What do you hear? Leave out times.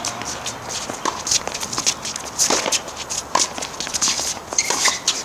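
Tennis point on an outdoor hard court: sharp knocks of racket strikes and ball bounces.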